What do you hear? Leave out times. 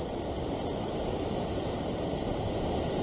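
Ocean surf breaking and washing over a rock ledge.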